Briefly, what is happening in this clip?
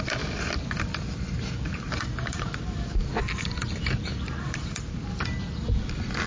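Irregular clicks, rattles and scrapes of die-cast toy fire trucks being handled, with plastic and metal parts clicking as an aerial ladder is raised and turned, over a steady low background rumble.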